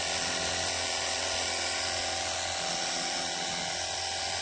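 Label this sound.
pressure washer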